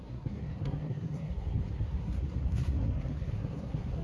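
Blue Bird school bus engine idling with a steady low hum, plus a few faint clicks.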